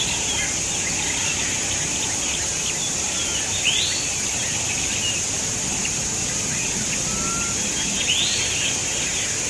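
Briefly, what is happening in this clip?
A steady high drone of insects under birds chirping and calling.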